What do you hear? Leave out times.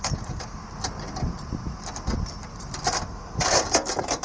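Steel recovery chain being handled.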